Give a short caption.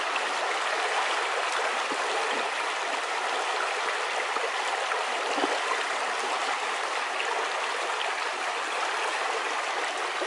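Shallow river water running steadily over stones in a riffle, an even rushing sound.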